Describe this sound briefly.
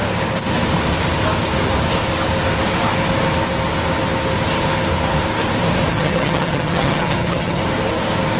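Inside the cabin of a 1994 Nova Bus Classic cruising at highway speed: its Detroit Diesel 6V92TA two-stroke V6 diesel runs steadily with a steady whine, over tyre hiss on the wet road.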